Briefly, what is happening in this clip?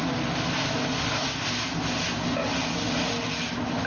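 Propane burner running steadily under a wok, with oil sizzling and a spatula scraping and ticking against the pan.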